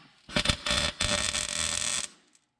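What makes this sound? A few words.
welder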